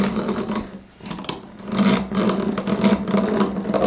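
Hand-cranked breast drill boring into a softwood 4x4: a steady whirring of its crank gears with rapid fine clicking as the bit cuts. The whirring eases briefly about a second in, then picks up again.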